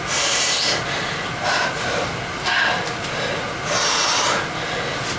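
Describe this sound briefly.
A woman breathing hard with effort while pressing dumbbells.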